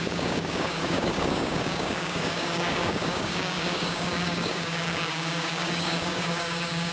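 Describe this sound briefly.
Quadcopter's electric motors and propellers buzzing steadily in a hover, their pitch drifting slightly up and down as the motor speeds adjust.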